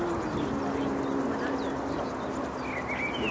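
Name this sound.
bird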